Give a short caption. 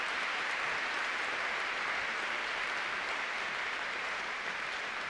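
Audience applauding: a full round of clapping that starts suddenly, holds strong.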